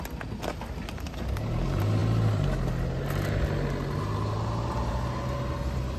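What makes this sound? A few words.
engine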